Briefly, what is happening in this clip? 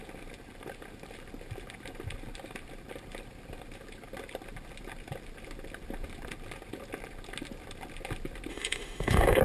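Underwater ambience of faint water noise and scattered small clicks.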